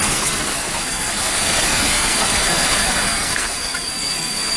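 Running water: a steady rushing trickle like a small stream, with a thin steady high tone throughout.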